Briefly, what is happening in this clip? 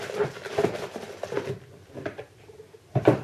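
A camcorder box being unpacked by hand: packaging rustles, with irregular light clicks and knocks of small plastic parts and a couple of sharper knocks.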